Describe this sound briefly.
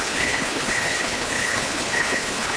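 Night outdoor ambience.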